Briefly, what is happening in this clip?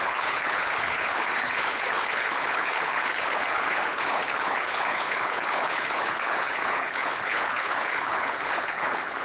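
Audience applauding.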